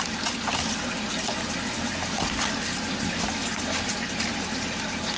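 Pages of a paperback colouring book being handled and flipped, with scattered light paper ticks and rustles over a steady low background hum.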